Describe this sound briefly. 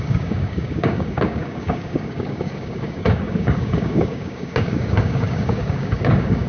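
Aerial firework shells bursting in rapid, irregular succession: many sharp bangs, some louder than others, over a continuous low rumble.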